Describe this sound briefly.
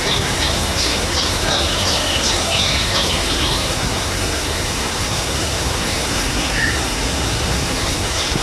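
Songbird singing over a steady outdoor hiss.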